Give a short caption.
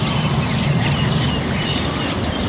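Rural outdoor ambience: birds chirping and calling.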